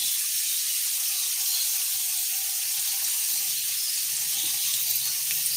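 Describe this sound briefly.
Jalebi batter frying in hot oil in a pan on a medium-low flame: a steady, gentle sizzle of small bubbles around the spirals.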